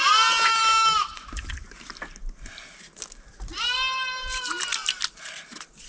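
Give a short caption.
Sheep bleating.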